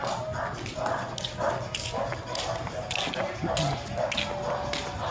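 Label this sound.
dog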